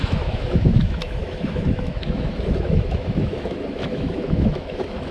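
Wind buffeting the microphone in uneven low gusts, over a faint steady hum and a few light clicks.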